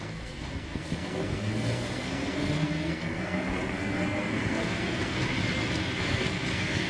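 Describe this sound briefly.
ЭП2Д electric multiple unit accelerating along the platform.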